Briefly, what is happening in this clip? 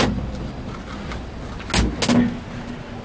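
A series of sharp knocks and clatters at irregular intervals, about eight in all.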